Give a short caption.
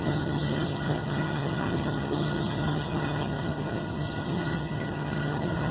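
Freight train of tank cars rolling past at speed, a steady, loud rumble and clatter of steel wheels on rail, with a steady high tone over it.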